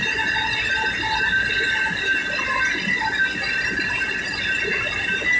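Tractor-driven stone flour mill running: a steady high-pitched whine over a continuous rattle.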